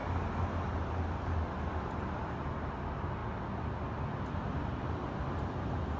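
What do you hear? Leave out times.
Steady city traffic noise.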